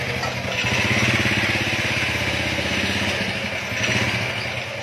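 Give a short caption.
Motorcycle engine running steadily.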